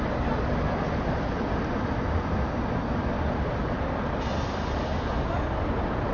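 Volvo FH540 tractor unit's 13-litre six-cylinder diesel running as the truck rolls slowly past at low speed, a steady sound heaviest in the low end. A higher hiss joins about four seconds in.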